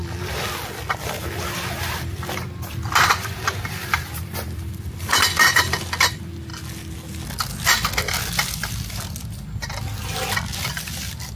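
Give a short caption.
Irregular clinks and clatters of hard objects being handled and set down, about a dozen separate knocks.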